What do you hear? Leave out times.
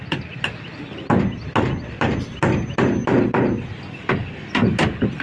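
Hammer blows on the wooden shuttering boards of staircase formwork.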